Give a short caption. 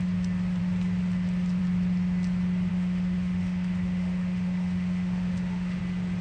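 A steady low machine hum, with faint scattered clicks of a grey squirrel gnawing a nut.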